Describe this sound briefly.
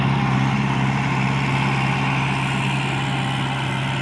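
Kubota L5018SP tractor's diesel engine running steadily under load while it drives a rear rotary tiller through heavy grass in first gear.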